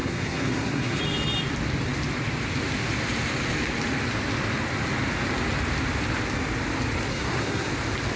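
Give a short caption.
Heavy rain pouring steadily.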